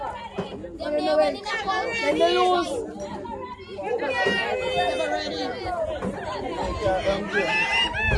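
People chattering: several voices talking over one another, with no words standing out.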